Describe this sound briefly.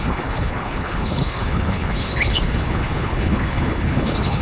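Small birds chirping on and off, with short quick series of notes and scattered high chirps, over a steady low background noise.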